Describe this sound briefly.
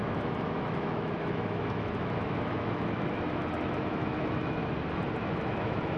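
A moving bus heard from inside the cab at the front, its engine and road noise making a steady, loud drone without a break.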